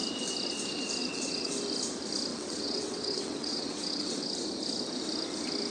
Parque da Cantareira - Núcleo do Engordador - Trilha da Mountain Bike - v
Register of activity